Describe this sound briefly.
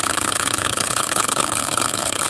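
Hand-spun prize wheel whirring steadily on its axle, starting sharply just after it is flicked and running on without a break.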